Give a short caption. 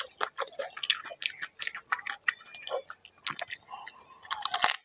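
Close-miked chewing of dahi puri, crisp hollow fried puri shells loaded with yogurt, crunching between the teeth in many quick, irregular clicks, mouthful after mouthful.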